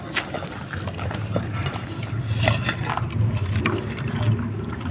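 Several puppies eating off a concrete floor, with scattered short chewing and lapping clicks over a steady low hum.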